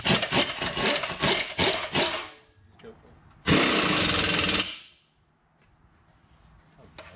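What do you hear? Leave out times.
Impact wrench hammering in several short bursts.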